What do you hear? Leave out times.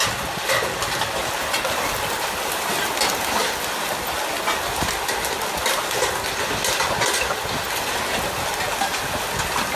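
Hailstorm with heavy rain.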